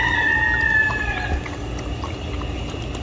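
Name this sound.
rooster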